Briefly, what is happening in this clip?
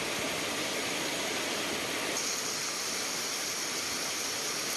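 Water rushing and splashing over rocks in a steady, loud cascade.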